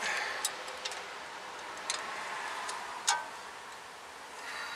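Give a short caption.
Ratchet wrench clicking in short, scattered runs as it tightens a brake caliper bracket bolt.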